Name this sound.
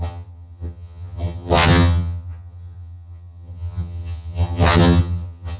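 golf driver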